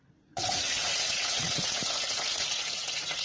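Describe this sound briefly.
Raw onion pieces going into hot cooking oil in an aluminium pan.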